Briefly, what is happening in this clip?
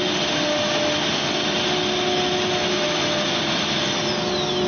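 Four-spindle CNC router with air-cooled spindles machining a board, with its dust extraction running: a steady high whine over rushing air noise.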